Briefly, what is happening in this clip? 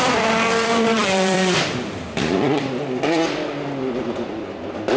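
R5 rally car's turbocharged four-cylinder engine at full throttle on a gravel stage.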